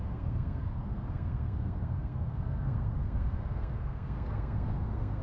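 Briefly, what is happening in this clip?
Road traffic with a steady low rumble.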